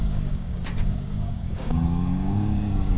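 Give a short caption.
Can-Am Maverick X3 side-by-side's turbocharged three-cylinder engine running steadily at idle.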